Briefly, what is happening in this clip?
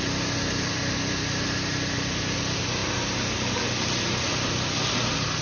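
A pressure-washing rig's gas engine running steadily under the hiss of a water spray aimed up at a gas station canopy.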